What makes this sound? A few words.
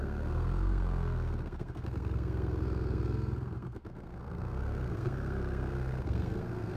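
subwoofer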